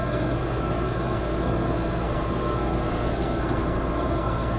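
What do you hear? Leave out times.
John Deere tractor's four-cylinder turbo diesel engine running steadily under load while pulling a cultivator, heard from inside the cab.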